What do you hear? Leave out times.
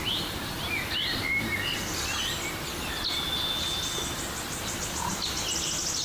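Recorded forest-and-birdsong ambience from a relaxation sound app: many birds chirping and whistling over a soft steady background hiss.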